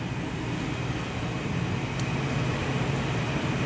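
Steady hum and hiss of industrial machinery and ventilation in a warehouse, with a faint tick about two seconds in.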